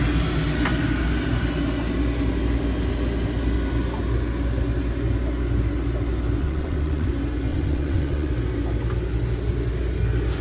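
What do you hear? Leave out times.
Steady low machine rumble heard inside a cabin cruiser's cabin, with no change in pitch or level.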